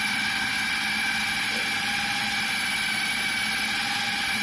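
Electric food processor running with a steady whine, its blade grinding raw chicken, onion and spices into fine kebab mince.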